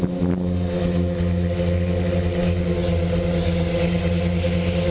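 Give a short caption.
DJI F550 hexacopter's electric motors and propellers, heard from the camera mounted on the frame.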